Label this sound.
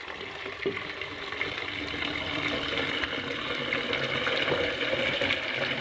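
water tap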